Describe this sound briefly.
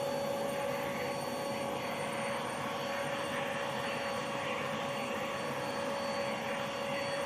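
Vacuum cleaner running steadily, a constant whine with one strong steady tone over a rushing hiss, as its hose nozzle is worked over a dog's short coat.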